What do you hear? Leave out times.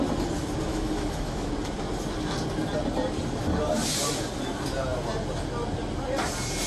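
Running noise inside a moving public transit vehicle.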